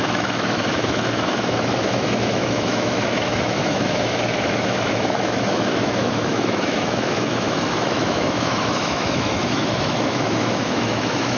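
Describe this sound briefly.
McDonnell Douglas MD 500E helicopter running on the ground, its Allison 250 turboshaft whining steadily over the rotor's chop.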